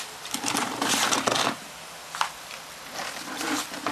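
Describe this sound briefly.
Rottweiler mouthing and chewing a raw mackerel.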